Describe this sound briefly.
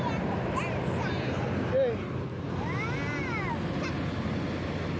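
Fairground ride running: a loud, steady machine hum under a rushing noise. Several high calls that rise and fall are heard over it.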